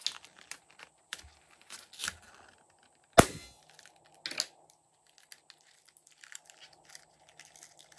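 A rubber balloon being squeezed and rubbed in the hands, then one sharp pop about three seconds in as it bursts. After that come soft crinkles and small clicks as the torn balloon skin is handled.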